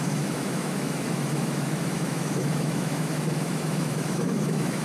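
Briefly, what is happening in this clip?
Yellow-vented bulbuls giving short bursts of bubbly chirping calls.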